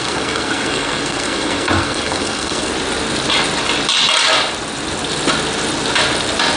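Seekh kebabs frying in a karahi of tomato masala cooked until the ghee has separated: a steady sizzle as they are laid into the hot pan one by one. A few short knocks against the pan, the loudest a little under four and a half seconds in.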